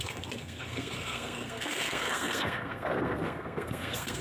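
Water sloshing around a wooden boat, with wind on the microphone. A few sharp clicks come in the first half second, a brief louder rush of noise comes about two seconds in, and there is a dull knock near the end.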